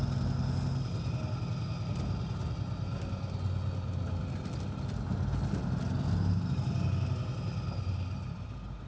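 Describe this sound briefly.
Scania 164L 580 V8 diesel with an open, valved exhaust, heard from inside the cab while driving at city speed. Its deep engine note rises and falls with throttle and gear changes.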